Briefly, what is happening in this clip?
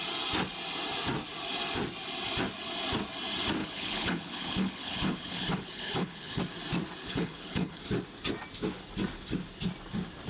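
A GWR tank steam locomotive's whistle sounds one long steady note over hissing steam.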